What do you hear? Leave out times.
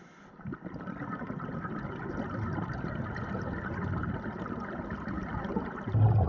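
Scuba diver breathing through a regulator underwater: gurgling, rushing exhaled bubbles that swell in bursts.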